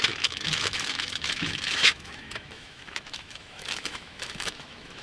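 Plastic bags and packaging rustling and crinkling as they are handled, with small clicks and knocks, busiest in the first two seconds and quieter after.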